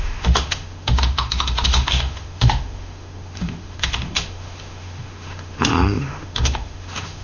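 Computer keyboard typing: irregular key clicks in short runs with brief pauses between.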